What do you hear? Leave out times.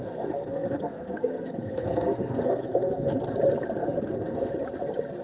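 Underwater sound of scuba divers breathing through regulators.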